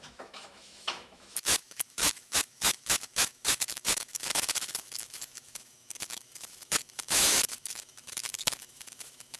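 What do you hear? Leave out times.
Hand work on thin wooden strips at a workbench: a long run of sharp, irregular taps and clicks.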